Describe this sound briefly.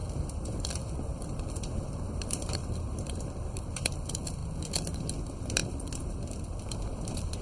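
Wood fire crackling: irregular sharp pops and snaps over a low, steady rumble of flames.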